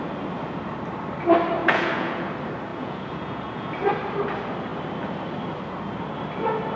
West End Colony, Vasant Enclave, Vasant Vihar, New Delhi, Delhi, India - 01 Rising concrete
Distant motorway construction.
Zoom H2n + Soundman OKM
10 January 2016, 07:34